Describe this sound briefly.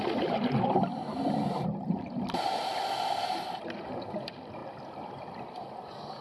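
Scuba diver breathing through a regulator underwater: a hiss with each inhale.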